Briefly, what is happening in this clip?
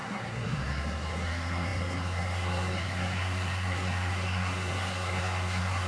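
Crawler bulldozer's diesel engine running loud and steady under load.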